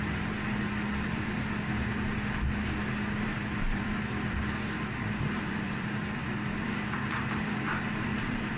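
Steady machine hum with a constant low tone, broken by two soft low thumps about three and four seconds in and a few faint crinkles near the end.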